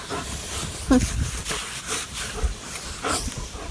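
A young German Shepherd-type dog being petted right at the microphone: fur rustling and handling noise, with a short falling whine about a second in.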